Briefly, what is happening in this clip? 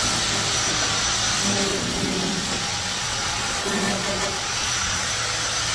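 Handheld electric grinder running continuously, its disc grinding down the freshly cut sheet-metal edges of the louver openings in a Jeep Cherokee hood. A steady high motor whine over a harsh grinding hiss.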